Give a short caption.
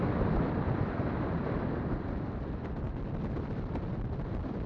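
A vehicle driving: a steady, loud rumble of road and wind noise with no clear engine note, swelling and easing slightly.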